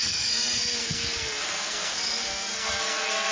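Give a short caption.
Quadcopter's brushless motors and propellers hovering: a steady buzzing hum whose pitch wavers up and down as the craft sways back and forth in loiter mode, which the owner thinks needs PID tuning.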